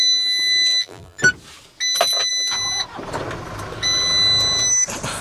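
Truck dashboard warning buzzer beeping in one-second beeps about once every two seconds, with a couple of clicks. A little under three seconds in, the truck's diesel engine is cranked and starts, running on at a low rumble.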